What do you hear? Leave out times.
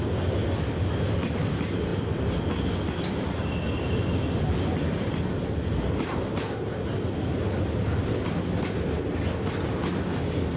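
Container freight train of loaded flat wagons rolling past: steady rumble with the clickety-clack of wheels over rail joints.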